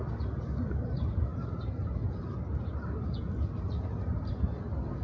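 Small birds chirping, a scatter of short, high, falling calls repeated every half second or so, over a steady low outdoor rumble.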